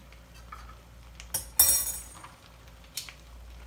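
Kitchen tongs clattering against a skillet: a few sharp metallic clinks, the loudest about two seconds in with a brief ring.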